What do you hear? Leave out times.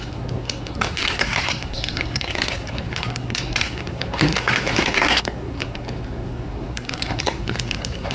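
Clear plastic wrapping crinkling in short irregular bursts as small wrapped packages are picked up and turned over in the hands.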